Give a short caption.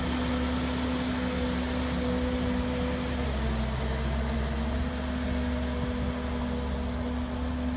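Engine of a Hydratrek tracked amphibious vehicle running steadily as it drives through shallow water, with a steady low drone over a hiss.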